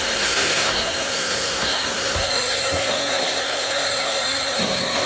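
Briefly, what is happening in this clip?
Budget bagged cylinder vacuum cleaner running with a steady motor whine and rushing airflow, during an airflow comparison between two machines.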